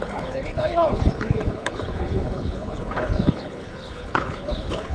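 Indistinct distant voices of players and spectators calling out around a football pitch, with a few sharp knocks scattered through.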